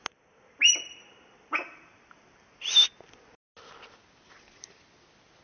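Sika deer hind calling in alarm: a click, then two short high-pitched squealing calls about a second apart that drop slightly in pitch, followed a second later by a loud, sharp hissing blast.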